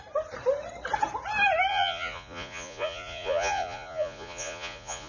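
A series of short, pitched animal calls that rise and fall, in clusters, from spotted hyenas and African wild dogs squabbling over a kill.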